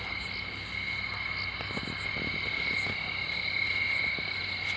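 Crickets trilling in one steady, unbroken high-pitched chorus, with a few faint rustles underneath.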